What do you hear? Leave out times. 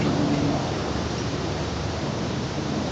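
A few short, high-pitched bird chirps over a steady hiss.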